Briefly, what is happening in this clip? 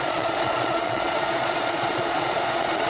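A few light clicks.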